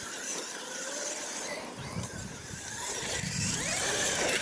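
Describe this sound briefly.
Electric RC monster truck's motor whining, rising and falling in pitch again and again as it speeds up and slows, with its tyres hissing on loose dirt.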